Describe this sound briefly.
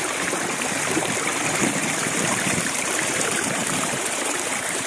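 Shallow stream running over rocks and pebbles.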